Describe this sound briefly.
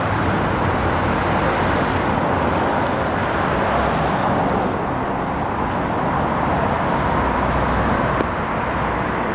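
Road traffic on a multi-lane city road.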